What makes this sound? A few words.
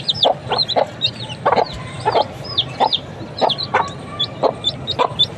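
chick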